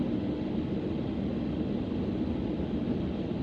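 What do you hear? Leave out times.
Car wash gantry's drying blowers running, a steady rushing blast heard from inside the car that grows gradually louder, with a faint steady whine on top.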